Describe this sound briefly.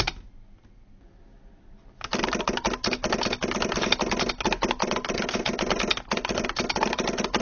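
IBM 5251 beamspring keyboard being typed on steadily, each beamspring switch clicking as it is pressed, with the keyboard's solenoid off.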